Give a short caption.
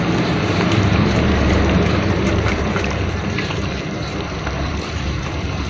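Chicken adobo simmering in a metal wok over a steady low rumble.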